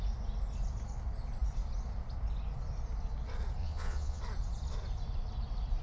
07:00 Berlin Buch, Lietzengraben - wetland ambience